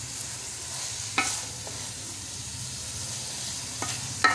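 Shredded cabbage being stirred and turned in a metal cooking pot over a steady faint sizzle, with two sharp, ringing clinks of the spoon against the pot, about one and a half seconds in and again near the end. The raw cabbage is being mixed into mutton already cooked in ghee.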